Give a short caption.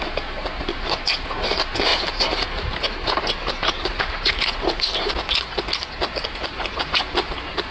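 Close-miked eating sounds.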